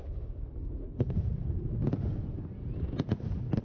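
Aerial firework shells bursting in a series of sharp bangs, several in quick succession near the end, over a steady low rumble.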